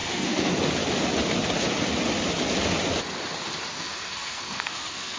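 Rushing water of a small rocky waterfall pouring and splashing over a person sitting in its flow, a steady loud rush; the sound shifts slightly a little past halfway.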